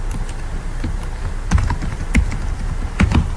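Computer keyboard keystrokes, faint and scattered, with a small cluster of taps about one and a half to two and a half seconds in and another just before the end, as a password is typed in.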